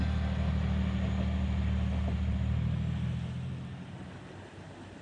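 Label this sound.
waves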